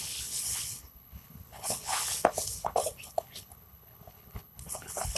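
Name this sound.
cat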